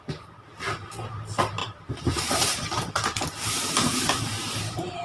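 Cardboard box being opened by hand, with its packing handled: scraping, rustling and small clicks, busiest from about two seconds in.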